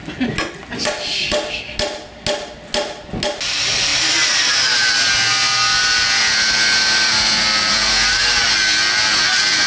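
A hand hammer strikes a wooden beam about seven times. About four seconds in, an angle grinder starts grinding metal, running steadily with a high whine and throwing sparks.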